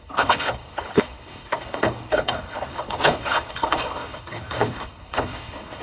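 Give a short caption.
Plastic fan cover inside a Hypertherm plasma cutter being worked loose by hand: scattered clicks, taps and rubbing as its plastic clips are pressed and pulled.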